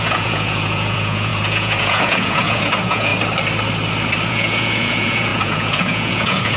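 JCB backhoe loader's diesel engine running steadily while its bucket crushes a tractor, with a few scattered knocks and crunches of metal.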